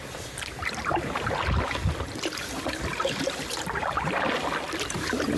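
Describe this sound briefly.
Solo canoe being paddled on calm water: the paddle dipping and pulling, small splashes and drips, and water lapping against the hull.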